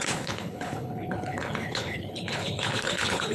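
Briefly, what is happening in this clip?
Scattered light clicks, taps and rustles of hands and a utensil handling spice containers while masala is added to fish in a steel bowl.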